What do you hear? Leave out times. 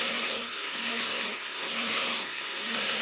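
Electric angle grinder with a sanding disc grinding the steel of an axe head forged from a leaf spring.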